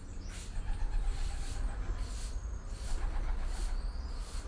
Via Leone Amici, Serra De Conti AN, Italia - alley ambience
alley ambience, traffic from the distance, woman cleaning the road, very close swallow and a "ape piaggio" getting close.
(Binaural: Dpa4060 into Shure FP24 into Sony PCM-D100)
Serra De Conti AN, Italy, 26 May 2018